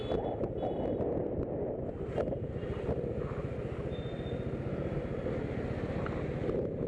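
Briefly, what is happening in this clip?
Steady rush of wind buffeting the microphone over the noise of a vehicle moving along the road, unbroken throughout.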